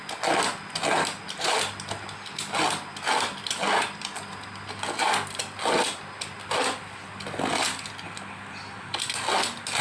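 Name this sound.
parcel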